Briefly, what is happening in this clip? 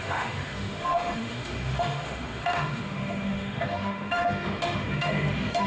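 Fried chorizo and sofrito being tipped and scraped from a frying pan into a pot of lentil broth.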